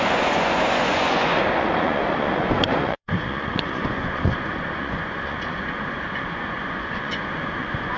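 Steady rushing roar of a jet airliner cabin in flight. It breaks off for an instant about three seconds in and resumes a little quieter and duller.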